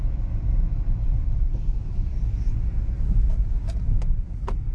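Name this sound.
car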